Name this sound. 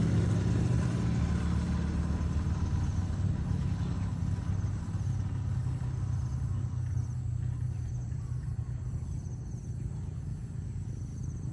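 engine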